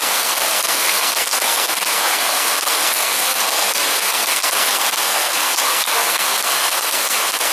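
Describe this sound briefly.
Rain falling steadily: an even hiss with many scattered sharp ticks of single drops.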